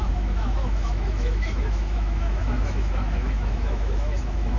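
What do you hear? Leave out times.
Steady low rumble of a vehicle's engine and tyres on a wet road, heard from inside the vehicle, with indistinct chatter of voices in the background.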